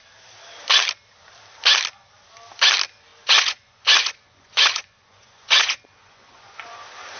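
Magpul PTS RM4 airsoft rifle fired in single shots, eight sharp cracks. They come about a second apart at first and quicken to about two shots a second, then stop about five and a half seconds in.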